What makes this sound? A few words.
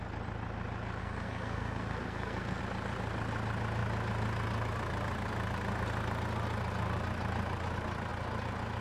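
tractor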